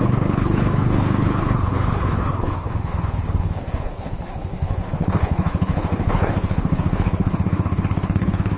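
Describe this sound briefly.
Royal Enfield Thunderbird 350X's single-cylinder engine running steadily under way, with fast even firing pulses.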